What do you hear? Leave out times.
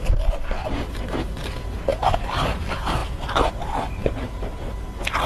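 Close-miked bites and chewing of soft foam ice: a run of irregular crunches.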